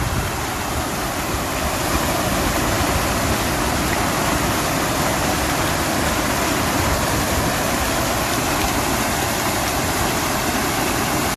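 Fountain jets splashing into a pool basin: a steady rush of falling water that stops abruptly at the very end.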